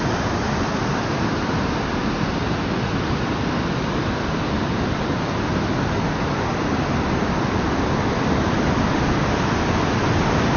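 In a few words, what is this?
river rapids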